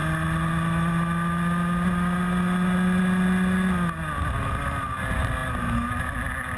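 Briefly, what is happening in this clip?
Rotax 125cc two-stroke Minimax kart engine heard from onboard at racing speed, its pitch climbing slowly through the revs down each straight.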